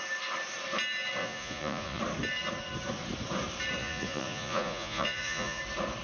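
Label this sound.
steam locomotive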